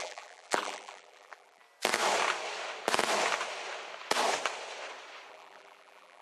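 Daytime salute fireworks shells exploding overhead in a morning 'diana' display. About five loud sharp bangs come roughly a second apart, some as quick double or triple cracks, and each trails off in a long rolling echo.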